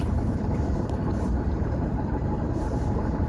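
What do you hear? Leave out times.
Steady low rumble of a motorboat's engine running on the water, mixed with wind noise on the microphone.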